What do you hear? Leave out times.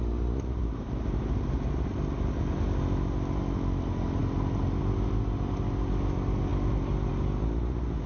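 Onboard sound of a sport motorcycle's engine running at a steady cruise, under heavy low wind rumble.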